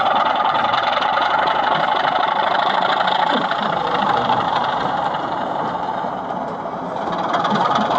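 Model Class 24 diesel locomotive running past on the layout: a steady mechanical running sound with an engine-like clatter, over faint crowd chatter. Near the end, a short sweeping tone dips and rises, the loudest moment.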